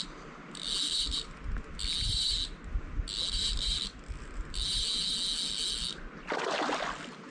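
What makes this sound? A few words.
insect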